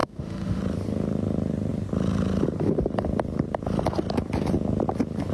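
Domestic cat purring close to the microphone, a steady rumble with a few light clicks and rustles over it.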